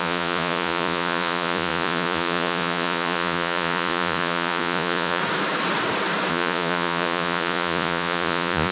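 Steady, even hiss of outdoor background noise, with no distinct events.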